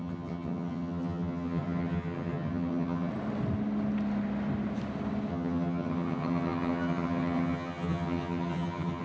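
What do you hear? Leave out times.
Fire engine's diesel engine running as it pulls out.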